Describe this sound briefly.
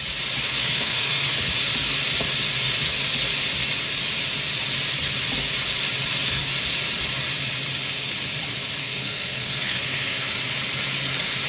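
Beef strips, red bell pepper and onion sizzling as they are stir-fried in a wok, with a spatula scraping and knocking against the pan now and then.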